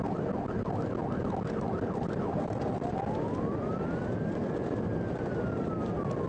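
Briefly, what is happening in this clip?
Police siren in pursuit.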